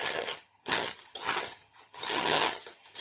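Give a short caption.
LEGO pieces being rummaged through and handled.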